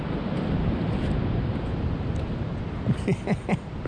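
Steady wind and surf noise on the microphone. About three seconds in, a man gives four quick voiced sounds in a row, a short chuckle.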